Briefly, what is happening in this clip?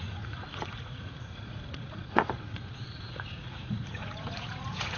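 Wet bell peppers being set into a wooden bowl by hand: a few soft knocks and handling sounds.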